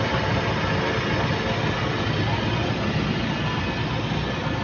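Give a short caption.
Suzuki Swift's petrol engine idling steadily, heard from beneath the car.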